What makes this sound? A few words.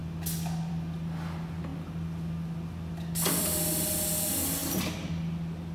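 sewing machine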